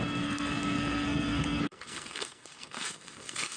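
A CLAAS Jaguar forage harvester runs under load with a steady drone and a fixed hum. It cuts off abruptly about one and a half seconds in, giving way to footsteps crunching through loose dry straw.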